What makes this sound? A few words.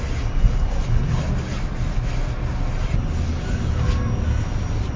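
paintbrush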